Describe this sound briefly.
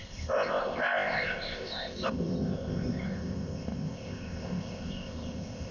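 Free-roaming dogs barking and yelping as they chase each other.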